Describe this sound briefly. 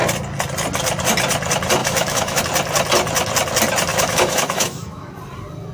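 Domestic sewing machine running and stitching cloth, a rapid, uneven mechanical clatter over a low hum.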